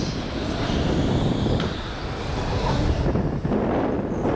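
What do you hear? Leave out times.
Onboard sound of a go-kart at race speed on an indoor concrete track: loud, steady drive and tyre noise mixed with wind buffeting on the kart-mounted camera's microphone.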